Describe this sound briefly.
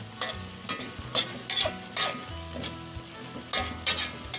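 A metal spatula scraping and clanking against a metal wok as leucaena shoots are stir-fried, over a steady sizzle from the wet pan.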